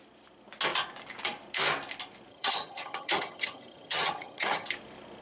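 Hand tools being handled at a metal workbench and vise: a string of irregular clicks and clinks, unevenly spaced.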